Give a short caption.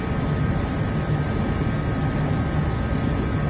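A large cargo ship under way: a steady, unchanging drone of engine and machinery hum with a few constant whining tones, under a wash of wind and sea noise.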